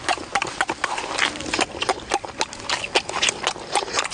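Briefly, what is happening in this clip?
Close-up mouth sounds of someone eating braised pig's head.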